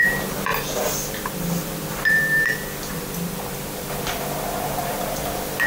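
Three faint, light clinks, each with a brief high ringing, at the start, about two and a half seconds in, and near the end, with a few softer ticks between, over a near-silent room.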